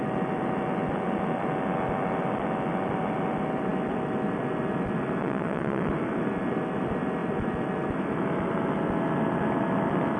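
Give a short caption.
Fresh Breeze Monster two-stroke paramotor engine and propeller running steadily at cruise power, a constant engine drone mixed with rushing air.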